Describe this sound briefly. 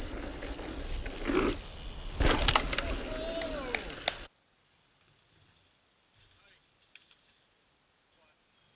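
Mountain bike ridden fast down a dirt trail, heard from a camera on the rider: rushing tyre and wind noise with knocks and rattles of the bike over bumps, and a few short yelps that rise and fall.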